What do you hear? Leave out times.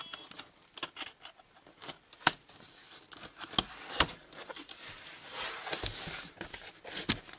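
Cardboard product box being opened and handled by hand.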